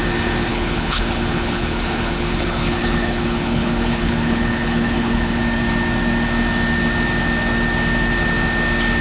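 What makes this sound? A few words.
hum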